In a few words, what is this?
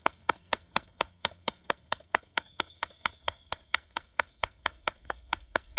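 chopping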